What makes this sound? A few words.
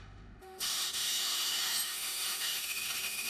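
hand mixer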